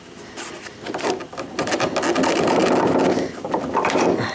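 Hands rubbing and scraping against the rubber window track and metal frame of a Jeep Wrangler door, a run of rough scrapes and light knocks that grows louder in the middle.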